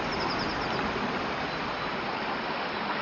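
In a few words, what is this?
stream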